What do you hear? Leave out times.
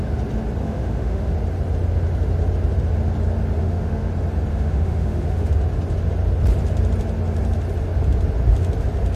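Steady low rumble of a coach bus on the move, heard from inside the passenger cabin: engine and road noise with a faint steady hum.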